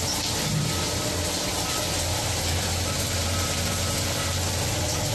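Chopped onions frying in a steel kadai on a gas stove: a steady, quiet sizzle and hiss with a constant low hum underneath.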